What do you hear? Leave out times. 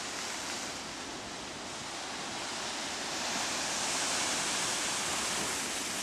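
Heavy ocean surf surging and breaking through a narrow rocky inlet: a continuous rush of churning white water that swells louder each time a wave drives in.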